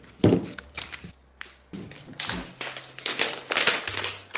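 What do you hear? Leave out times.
Unboxing handling noise: crinkling and rustling of packaging, with scattered light taps and clicks as the MacBook Pro and its charger are picked up and handled.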